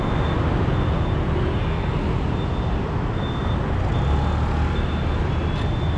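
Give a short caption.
Wind rushing over the microphone with street traffic while riding a motor scooter through city traffic.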